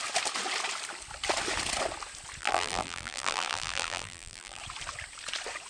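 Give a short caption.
Water splashing and trickling.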